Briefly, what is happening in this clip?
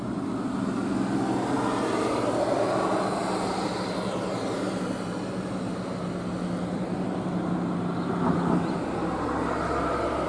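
Road traffic: cars passing the stop one after another, each swelling and fading with a low engine hum and tyre noise, about three passes.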